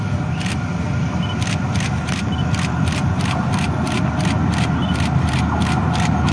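Diesel locomotive hauling a passenger train on approach, a low engine rumble growing gradually louder. A rapid series of sharp clicks, about three or four a second, runs over it from about a second in.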